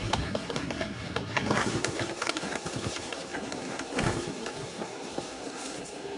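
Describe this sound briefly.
Harley-Davidson Pan America's roller drive chain clicking and rattling steadily over the sprockets as the rear wheel turns, with a terry cloth towel rubbing along the links to wipe off kerosene and dirt.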